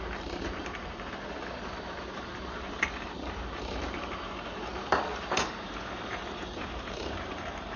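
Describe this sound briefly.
A 3D-printed PLA model of a Chevy LS3 V8, turned by a small electric motor, running: a steady whir and clatter of plastic gears, crank and pistons with a low hum and a few sharp clicks.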